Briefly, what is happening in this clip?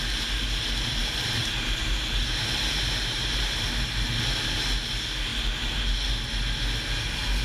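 Old Ski-Doo snowmobile's engine running steadily at speed.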